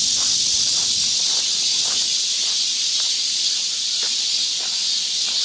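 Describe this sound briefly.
Dense chorus of summer cicadas: a loud, steady, high-pitched hiss. Faint regular footsteps on a dirt path sit underneath.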